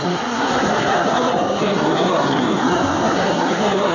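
Steady rushing of water flowing through the wash troughs of a sand filter as it is backwashed, the wash water rising up through the filter bed and spilling into the troughs.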